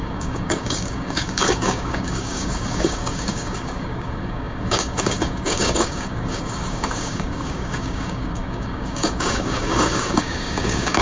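A cardboard package being opened by hand: tape tearing and cardboard and packing rustling, with scattered small clicks and one sharp knock near the end.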